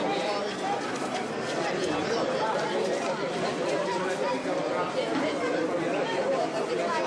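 Crowd of spectators chattering, many voices talking over one another at a steady level.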